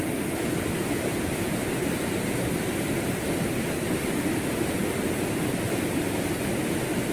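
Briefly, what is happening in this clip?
Rocky stream rushing steadily through small rapids and over boulders, a constant even noise of flowing water.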